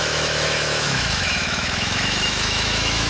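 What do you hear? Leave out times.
50cc four-stroke engine running steadily on hydrogen gas with its air intake blocked off. Its note changes several times as the carburettor is worked by hand.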